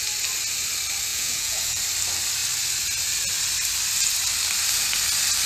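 Sliced red onions sizzling steadily in a frying pan, with a few faint clicks.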